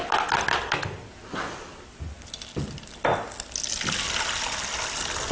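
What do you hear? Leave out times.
Beaten eggs whisked in a bowl.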